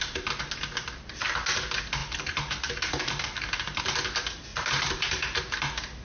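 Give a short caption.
Typing on a Keychron K1 wireless mechanical keyboard with low-profile Gateron switches.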